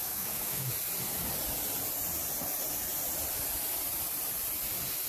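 Carpet-cleaning extraction wand working the carpet: a steady hissing rush of the machine's spray and vacuum suction.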